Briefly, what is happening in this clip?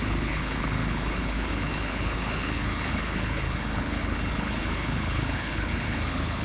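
Eurocopter EC135 helicopter's twin turboshaft engines and main rotor running, with a steady high turbine whine over the rotor noise.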